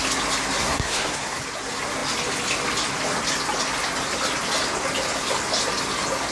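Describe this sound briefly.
Water running and splashing steadily in an aquaponics system.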